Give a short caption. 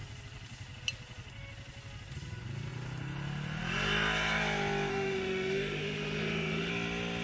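Suzuki King Quad 750 ATV's single-cylinder engine on the move: a steady low drone.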